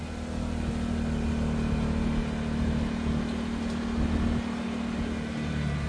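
Off-road vehicle engine running steadily under way, then picking up with a rise in pitch and loudness near the end.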